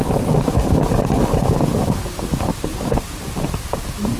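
Low rumble of close handling noise with irregular small clicks and taps, as metal tweezers work a fine wire end against a circuit board's solder pad. One sharper click comes about three seconds in.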